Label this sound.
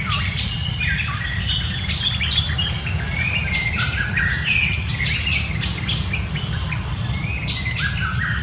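birds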